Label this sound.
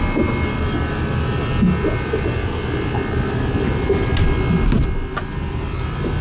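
rumble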